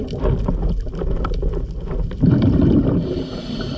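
Scuba diver breathing through a regulator underwater: a burst of exhaled bubbles rumbles out about halfway through, followed near the end by the hiss of an inhale, with scattered faint clicks throughout.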